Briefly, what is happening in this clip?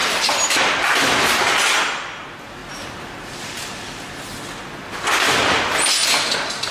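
A hand jacquard loom weaving silk velvet: its mechanism clatters and knocks, mixed with a rustling of the threads.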